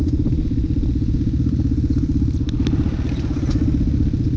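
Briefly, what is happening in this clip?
ATV engine running under way on a dirt trail, loud and continuous.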